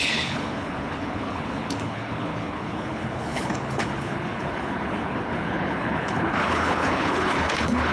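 Street traffic noise: a steady hum that grows louder in the second half with a low rumble. A few sharp clacks sound through it, one about three and a half seconds in and two close together about seven and a half seconds in.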